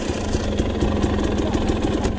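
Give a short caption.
Dirt bike engine revving up and down as the bike climbs a rocky slope, with repeated knocks and rattles over the rocks.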